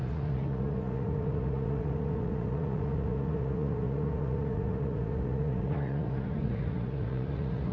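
Outboard motor driving a small aluminum boat at a steady cruising speed, its running note holding even, with water rushing along the hull.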